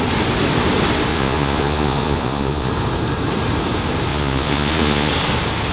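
Wind buffeting the microphone over the steady wash of small sea waves breaking on the shore.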